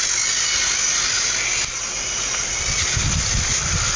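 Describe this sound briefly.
Battery-powered toy train motors whirring with a steady high whine.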